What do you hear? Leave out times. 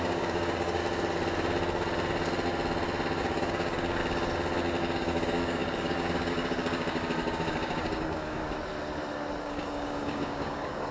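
Steady rolling road noise of fast travel down an asphalt lane.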